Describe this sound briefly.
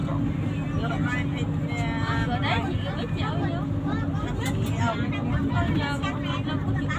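Steady low engine drone and road noise heard inside a moving vehicle's cabin, with passengers' voices chatting on and off.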